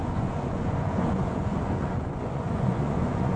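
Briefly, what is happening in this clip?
Steady drone of a car ferry's engines heard from the open deck, a low hum made of several steady tones, over a continuous hiss of wind and rushing water.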